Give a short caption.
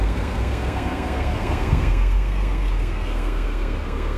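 Hino box truck's diesel engine running with a deep steady rumble as it drives up a steel ferry ramp onto the car deck.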